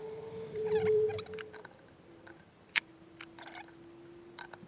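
Spanner clinking and scraping on the tool holder of a small metalworking lathe as it is worked loose: a louder rattling scrape about half a second in, then a series of sharp metal clicks. A faint steady hum runs underneath and drops in pitch about halfway through.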